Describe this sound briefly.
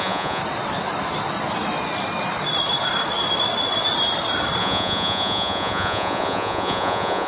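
Steady high-pitched chirring of insects.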